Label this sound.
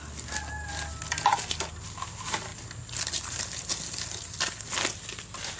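rooster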